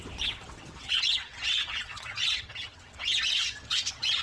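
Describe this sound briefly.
A flock of budgerigars chattering continuously, a dense run of quick warbles, chirps and short squawks.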